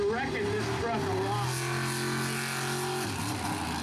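Mega truck's engine held at steady high revs for about two seconds, under voices in the first second.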